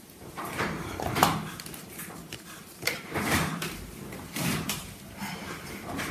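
Irregular handling noises: a few knocks and short rustles as small objects are picked up, moved and set down on a tabletop.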